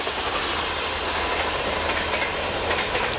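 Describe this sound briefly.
Amtrak P42 diesel locomotive sounding its horn, a steady chord over a heavy engine rumble, as it approaches at speed.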